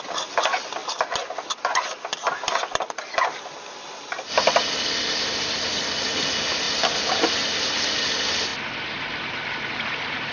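A spatula stirring food in a metal cooking pot, with quick scrapes and clicks against the pot, for about five seconds. Then a steady hiss takes over.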